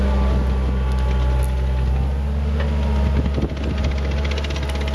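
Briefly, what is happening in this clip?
ASV Posi-Track compact track loader's diesel engine running steadily under load.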